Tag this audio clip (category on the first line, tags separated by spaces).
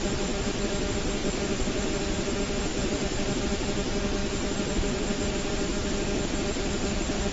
Soundscapes > Nature
phenological-recording data-to-sound natural-soundscape nature modified-soundscape weather-data soundscape artistic-intervention sound-installation alice-holt-forest Dendrophone raspberry-pi field-recording